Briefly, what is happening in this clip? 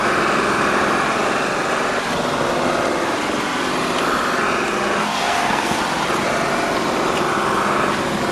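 Handheld propane torch burning with a steady hiss while it melts an HDPE filler strip into a seam.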